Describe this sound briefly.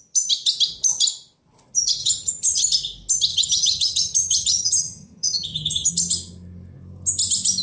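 Juvenile goldfinch chick giving rapid, high-pitched begging chirps as it is hand-fed from a syringe, in dense runs broken by short pauses.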